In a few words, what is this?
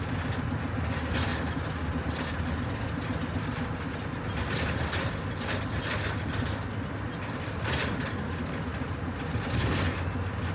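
vehicle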